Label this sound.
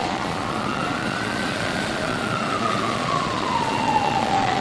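siren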